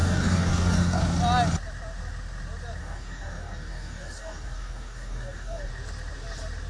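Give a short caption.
Military vehicles driving on dirt: first a tracked armoured personnel carrier passes close, its engine and tracks making loud, rough noise.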